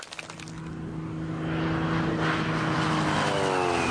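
Cessna 170 light plane's piston engine making a low flyby: a steady engine tone that grows louder, then drops in pitch as the plane passes near the end.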